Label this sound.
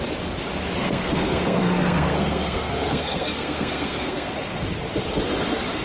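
train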